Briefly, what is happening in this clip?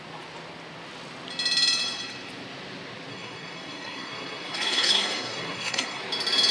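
A tram running on street track.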